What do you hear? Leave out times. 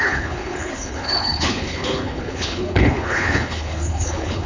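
Crow cawing several times in short, rough calls.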